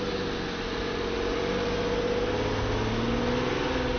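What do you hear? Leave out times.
Jeep Wrangler's engine working under load as it crawls up steep slickrock.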